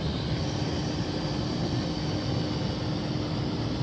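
Kai Deng K-60 X-Fighter toy quadcopter in flight: its small motors and propellers give a steady high whine with a faint low hum under a hiss.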